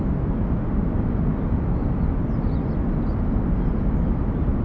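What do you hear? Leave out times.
Steady low outdoor background rumble with faint, short high chirps scattered through it.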